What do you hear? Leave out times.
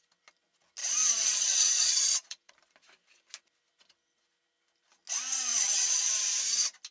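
DeWalt cordless circular saw riding a guide track, making five short cuts through thin boards.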